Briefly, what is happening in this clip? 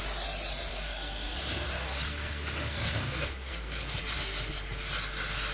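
SIP 3-in-1 industrial valet machine vacuuming the car's footwell carpet: a steady motor rush with a high whistle.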